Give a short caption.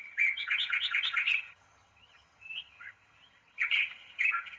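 A bird chirping in quick runs of short, sharp notes.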